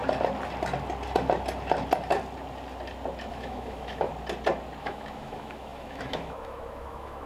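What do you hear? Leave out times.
Portable wood chipper being wheeled over gravel and dirt, its sheet-metal hopper and frame rattling and clanking with each bump over a low rumble.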